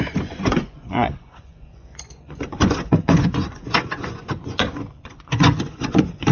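A Dodge Charger rear door latch and its plastic bracket being pried and pulled out of the door cavity: a busy run of sharp clicks, knocks and rattles of plastic and metal, thickest in the second half.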